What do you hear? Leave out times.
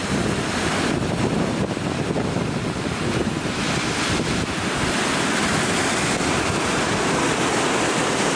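Rough sea surf breaking and surging over rocks, with strong wind buffeting the microphone.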